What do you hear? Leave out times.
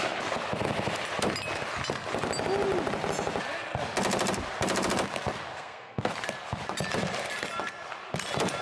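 AR-style rifles and pistols firing: loud, sharp gunshots in fast strings, one after another.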